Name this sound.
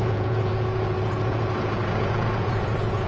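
tractor engine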